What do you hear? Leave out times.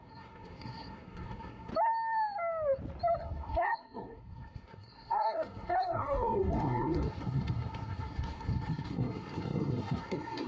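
Alaskan malamute sled dogs howling and yelping.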